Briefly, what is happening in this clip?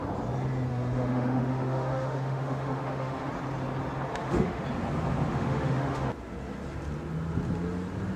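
Outdoor traffic noise with a motor vehicle engine running steadily.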